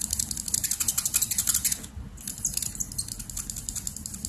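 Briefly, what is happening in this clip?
Copic alcohol marker nib scribbling on paper in quick, short strokes, a fast scratchy patter that stops briefly each time the marker lifts.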